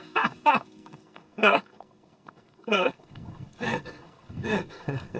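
A woman's voice making short wordless sounds with her mouth full of food: a string of murmurs of enjoyment, some rising sharply in pitch, as she chews a bite of spring roll.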